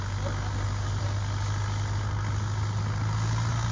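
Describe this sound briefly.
A motorboat's engine running steadily under way.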